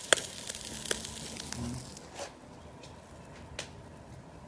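Pork pieces sizzling over a charcoal fire on a kettle grill, with a few sharp crackles and pops. The hiss drops about halfway through.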